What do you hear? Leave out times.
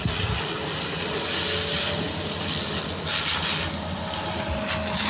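Trolza-5275.07 Optima trolleybus approaching and pulling up, its electric traction drive whining over tyre and road noise.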